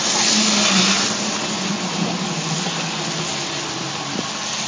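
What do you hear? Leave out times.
Wooden ship's launching cradle sliding down the slipway rails.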